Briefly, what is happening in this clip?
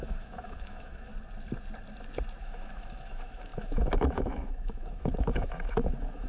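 Underwater.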